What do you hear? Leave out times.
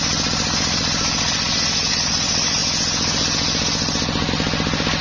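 Large circular sawmill blade ripping teak boards lengthwise.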